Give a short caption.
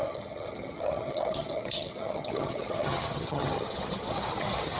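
Thick white sausage gravy simmering faintly in a skillet as it cooks down to thicken, with a couple of light clicks.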